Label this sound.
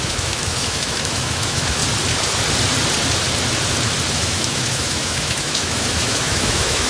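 rain and wind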